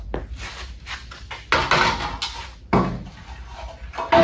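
Clanks and scrapes of a rusty sheet-steel Model A cowl section being lifted and shifted about, with a sharp clank near the end.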